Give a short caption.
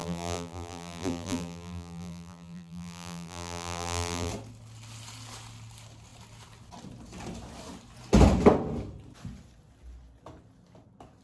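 Handling noises while a Christmas tree is set up: rustling, taps and knocks.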